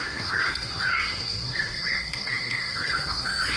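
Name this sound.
bird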